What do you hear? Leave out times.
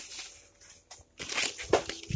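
Rustling and scattered clicks of leaves and hands brushing against the phone.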